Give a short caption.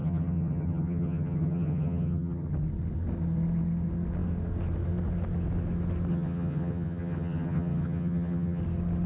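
Motorcycle engine running steadily at road speed, with wind rushing past.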